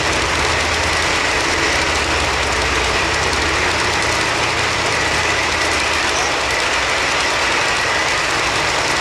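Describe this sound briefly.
A long string of empty G-scale model hopper cars rolling past on garden-railway track: the steady running noise of many wheels on the rails, with a low uneven rumble and a thin, steady high whine over it.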